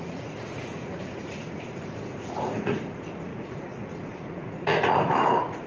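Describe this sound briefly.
Dishes and metal kitchenware clattering as they are handled at a kitchen sink, in separate bursts.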